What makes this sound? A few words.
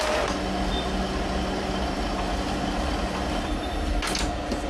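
printer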